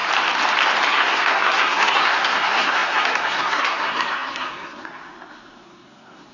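Audience applauding, the clapping fading out about four and a half seconds in.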